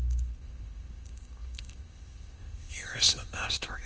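A pause in a man's talk filled by a steady low electrical hum, with a few faint clicks in the first two seconds; his voice comes back about three seconds in.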